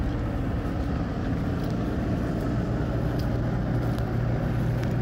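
Steady low mechanical hum of running machinery over outdoor background noise, with a few faint ticks.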